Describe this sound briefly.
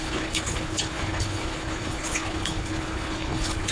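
Eating sounds at a table.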